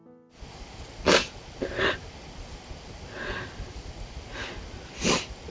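A woman crying: about half a dozen short sobbing breaths and sniffs, the sharpest about a second in and again near the end.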